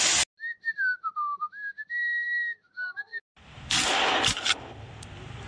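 Angle grinder noise cuts off abruptly about half a second in. It is followed by a whistled tune: one clear note that slides down, climbs back and holds high for a moment, then a few quick short notes. After that comes a rushing noise with a few sharp clicks, ending suddenly.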